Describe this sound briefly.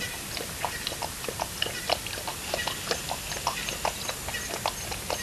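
A cheetah lapping water at a waterhole.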